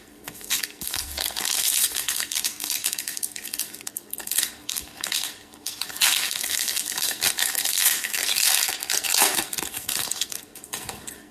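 A 2020-21 Upper Deck Series 2 hockey card pack being torn open by hand, its foil wrapper crinkling and tearing in a dense run of crackles that dies away near the end.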